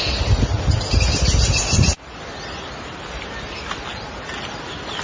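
Outdoor ambience: wind rumbling on the microphone with faint chirps, then an abrupt cut about two seconds in to a quieter, steady high-pitched hiss.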